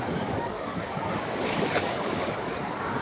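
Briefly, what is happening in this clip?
Ocean surf washing in the shallows, with wind on the microphone.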